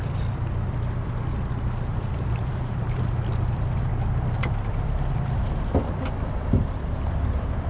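Small fishing boat's outboard motor running steadily, under a wash of water and wind noise, with a few light knocks in the second half.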